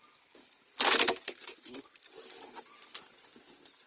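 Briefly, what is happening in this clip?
Scattered knocks and clatters.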